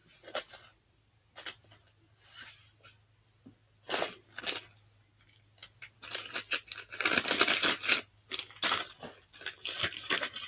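Scratchy crinkling and scraping handling noise from small sculpting tools working a craft piece, in short irregular bursts that grow denser in the second half.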